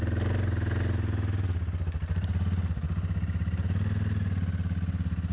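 UH-1H Huey helicopter running on the ground close by: a steady heavy drone with a fast, even beat from the rotor blades.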